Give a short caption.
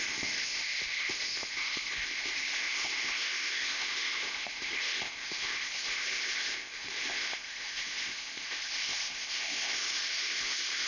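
Snowboard edges and base hissing and scraping over groomed, packed snow, swelling and fading with each turn.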